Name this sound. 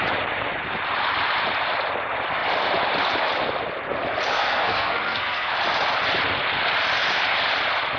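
waves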